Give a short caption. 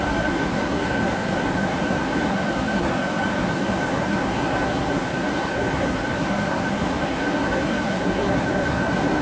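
Steady cabin noise of a Boeing 767-300ER airliner in flight.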